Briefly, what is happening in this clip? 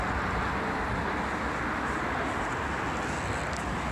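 Steady hum of distant road traffic.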